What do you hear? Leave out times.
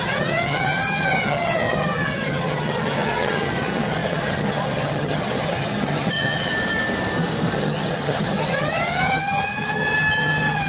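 Fire truck siren wailing in three slow cycles, each rising in pitch, holding.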